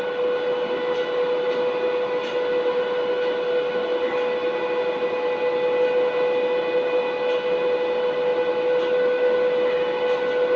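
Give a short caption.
TIG welding a stainless steel handrail joint: the welder and arc give a steady whine over a constant hiss.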